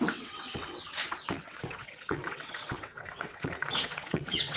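Bean and potato curry simmering in a kadai on a gas stove: faint, irregular bubbling and popping. High-pitched chirps come in near the end.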